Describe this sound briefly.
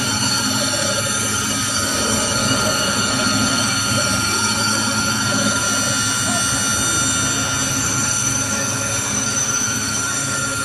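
A 5-axis CNC router's spindle milling an aluminum impeller: a steady machine whine in several high pitches over the noise of the cutter working the metal.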